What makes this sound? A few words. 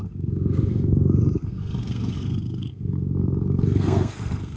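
cat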